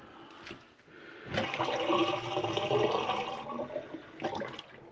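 A gush of running water, starting about one and a half seconds in and lasting about two and a half seconds, with a few short knocks around it.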